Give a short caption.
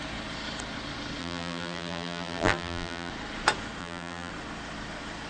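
Ford Transit minibus diesel engine idling steadily.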